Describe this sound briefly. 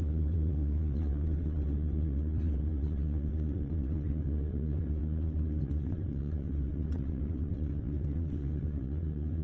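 Steady low rumble of jet engines and rushing air heard inside an airliner cabin during descent.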